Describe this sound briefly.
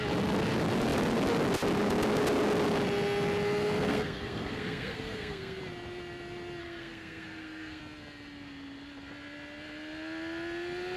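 BMW S1000RR superbike's inline-four engine at racing speed, revs falling into corners and climbing hard out of them with quick gear changes.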